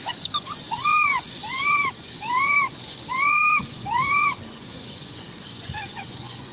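Baby macaque calling: a run of five loud, high coo calls about a second apart, each rising and then falling in pitch over about half a second, with a few shorter, fainter calls around them.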